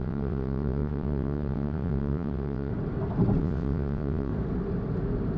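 Steady road and engine drone inside a moving car's cabin, with one brief louder bump a little past halfway.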